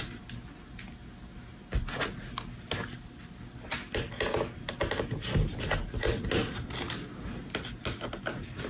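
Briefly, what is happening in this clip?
Small precision screwdriver backing screws out of a laptop motherboard and chassis: a string of light, irregular clicks and taps of the bit and tiny screws on metal and plastic, with a few short, louder scrapes.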